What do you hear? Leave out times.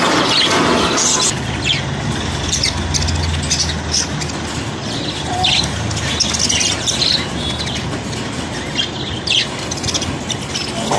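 A large flock of budgerigars chattering and chirping, many calls overlapping.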